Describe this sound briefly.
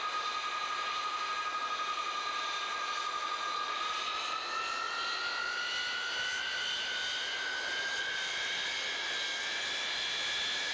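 KC-135A's Pratt & Whitney J57 turbojets running during a ground engine run, a high steady whine over jet roar.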